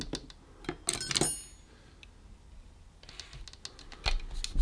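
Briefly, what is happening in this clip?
Small parts of a Roberts RFM3 radio's case being handled and worked on by hand.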